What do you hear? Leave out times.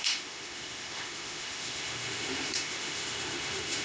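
Vegetable lumpia shallow-frying in oil over low heat: a steady sizzle of the oil, with three sharp clicks or pops spread through it.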